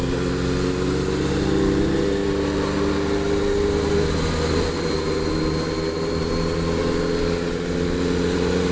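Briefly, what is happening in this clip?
Kawasaki inline-four motorcycle engine under way, its exhaust note rising and falling as the rider opens and eases off the throttle.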